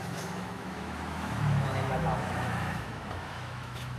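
Steady low engine hum of road traffic, a little louder for about a second midway, with faint voices.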